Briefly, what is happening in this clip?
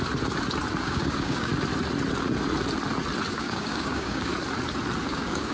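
Heavy rain falling steadily, with scattered sharper drop hits.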